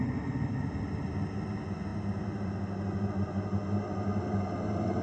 Sound effects > Other
Spooky Ambience
Here's an eerie sounding recording of me making a dry inhaling sound into my Blue Yeti. I then paulstretched it and layered it for extra spookiness!
spooky, ambience